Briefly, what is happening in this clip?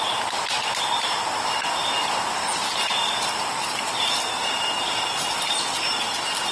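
Outdoor background hiss with faint, repeated high chirps.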